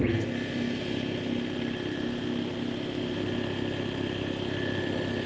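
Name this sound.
air compressor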